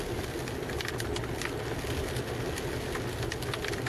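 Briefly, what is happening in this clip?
Inside a moving car on a wet street.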